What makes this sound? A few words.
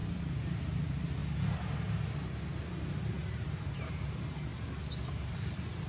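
ambient noise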